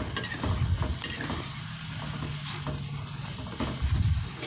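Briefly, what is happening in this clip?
Chicken gizzards in thick balado chili sauce sizzling in a pan as a metal spoon stirs them, with a few sharp scrapes of the spoon against the pan.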